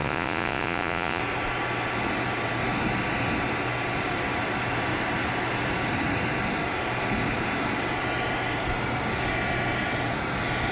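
Handheld hair dryer switched on at the start and blowing steadily, drying wet airbrush paint on a lure.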